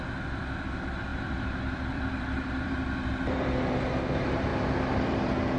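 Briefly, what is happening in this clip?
Motor grader's diesel engine running steadily under load, its note changing abruptly several times.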